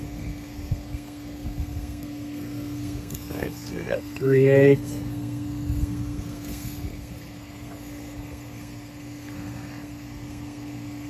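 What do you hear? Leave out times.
Hand digging into sandy soil and pine needles to uncover a redfoot tortoise nest: soft scraping and rustling under a steady low hum.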